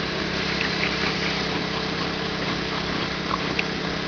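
Steady drone of a motor running without change, with a few faint small clicks.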